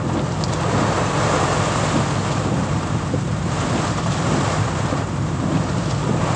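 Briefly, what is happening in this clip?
Heavy thunderstorm rain pelting the truck's roof and windshield, heard from inside the cab, with wind gusting against the truck, as a steady rushing noise.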